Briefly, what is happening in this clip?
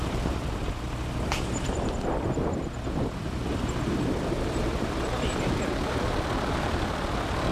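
AutoGyro MTOsport gyroplane's engine running steadily as it taxis, heard loud from the open cockpit.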